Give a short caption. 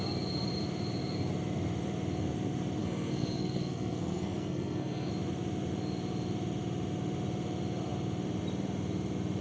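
Indian Railways passenger train running with a steady rumble.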